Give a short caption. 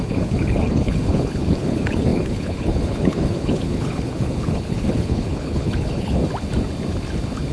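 Wind buffeting the microphone: a steady low rumble that flickers up and down, with a few faint short high chirps now and then.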